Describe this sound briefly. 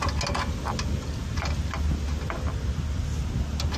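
Small metal screws and a hex key clinking and rattling against the aluminium frame of a laminate floor cutter as the screws are started by hand.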